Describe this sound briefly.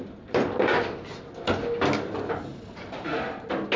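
Foosball table in play: irregular sharp knocks and bangs as the ball is struck by the rod figures and hits the table walls, with rods banging against their stops. During the rally a goal is scored.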